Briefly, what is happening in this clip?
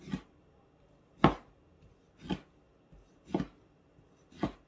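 Cleaver chopping through raw tanguigi (Spanish mackerel) fillet onto a wooden cutting board.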